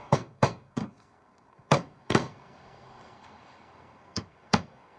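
Claw hammer driving nails through metal drip edge into the roof sheathing: sharp blows, four quick ones in the first second, then a pair about two seconds in and another pair near the end.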